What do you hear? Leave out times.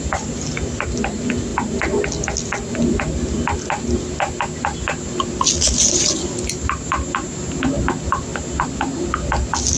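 Toothbrush bristles brushed against the microphone.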